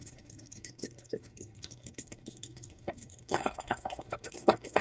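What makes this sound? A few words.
screwdriver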